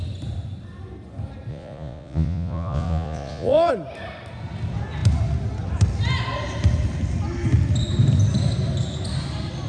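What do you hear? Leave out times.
Basketball being dribbled on a hardwood sports-hall floor during a game, with players' shoes squeaking and young voices calling out, all echoing in the hall.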